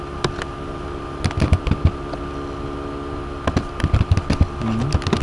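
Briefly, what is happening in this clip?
Typing on a computer keyboard: short bursts of keystrokes with pauses between them, over a faint steady hum.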